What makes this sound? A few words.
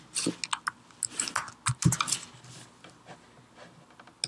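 keyboard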